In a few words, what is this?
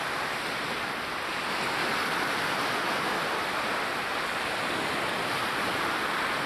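ocean waves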